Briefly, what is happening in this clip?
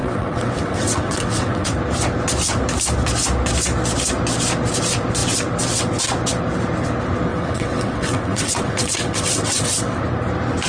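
Oracle cards being shuffled by hand.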